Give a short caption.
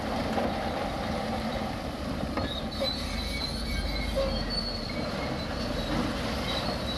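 Shantui crawler bulldozer working, its diesel engine running under a steady clanking of the steel tracks.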